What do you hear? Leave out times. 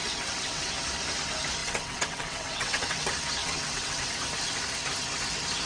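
Small LEGO Technic electric motors and plastic gearing of a remote-controlled model excavator whirring as it drives on its tracks.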